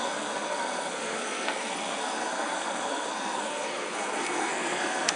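Handheld gas torch on a screw-on gas canister burning with a steady hiss. The sound stops abruptly near the end.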